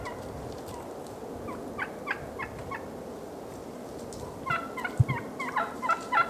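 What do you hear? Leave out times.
A flock of wild turkeys calling: runs of short, evenly spaced notes.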